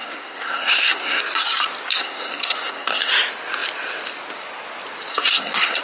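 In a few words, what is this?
spoon and plate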